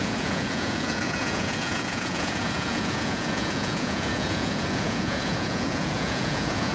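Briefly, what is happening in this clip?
Freight train cars rolling past, covered hoppers and tank cars: a loud, steady rumble and rattle of steel wheels running on the rails.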